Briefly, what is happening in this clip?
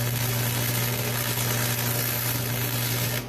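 Wire-feed welder's arc crackling steadily over a low hum while a bead is laid along a steel box-blade cutting edge.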